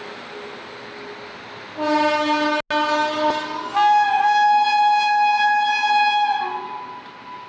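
Indian Railways electric locomotive horn sounding two long blasts over the steady rumble of a passing freight train: a lower note about one and a half seconds in, then a higher note from about three and a half seconds in that lasts nearly three seconds.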